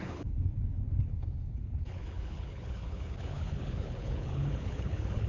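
Steady low rumble of a car's engine and tyres while driving on a highway.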